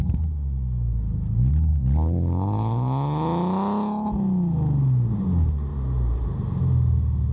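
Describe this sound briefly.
Audi A4 3.0 Quattro's V6 heard at the tailpipe of its custom exhaust while driving: the exhaust note climbs in pitch as the car accelerates and falls back as it eases off, several times over.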